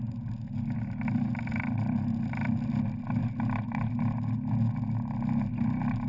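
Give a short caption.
Personal watercraft engine running steadily under way across choppy water, with water noise over the hull.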